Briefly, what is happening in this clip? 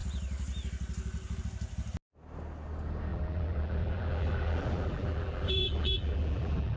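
Motor scooter running steadily under way, its engine drone mixed with road and wind noise.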